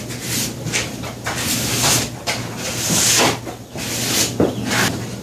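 Glue brush scrubbing glue along the edge of a plywood floor: a run of short brushing strokes, about two a second, over a faint steady hum.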